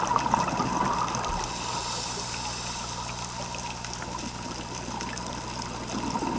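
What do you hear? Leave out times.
Underwater ambience of a scuba dive.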